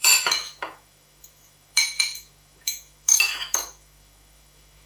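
Metal serving fork and spoon clinking against white ceramic plates and a bowl as salad is served: a run of sharp clinks that stops about four seconds in.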